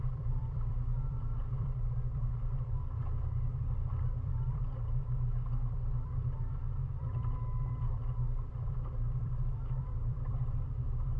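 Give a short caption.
A 20 hp outboard motor on a small Dawncraft Dandy cruiser running steadily under way: a constant low rumble that does not change in pitch or level.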